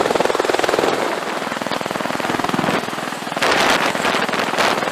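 V-22 Osprey tiltrotor hovering overhead, its proprotors beating in a rapid, even chop. About three and a half seconds in, a louder rushing noise swells for about a second.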